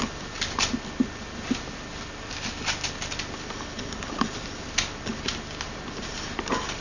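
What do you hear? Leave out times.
Kitten playing with torn scraps of paper on a wooden floor: irregular light rustles and crinkles of the paper, with small taps of paws and claws on the boards.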